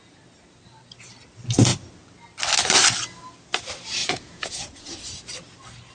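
Paper and plastic packaging crinkling and rustling as cards and a bubble-wrapped package in tissue paper are handled. A short crisp rustle comes nearly two seconds in, then a louder crinkle, then softer scattered rustling over the next few seconds.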